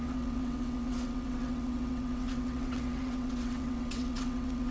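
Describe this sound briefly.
Steady low humming tone, one held pitch that does not change, with a few faint, brief rustles of elastic shock cord being pulled through the fingers.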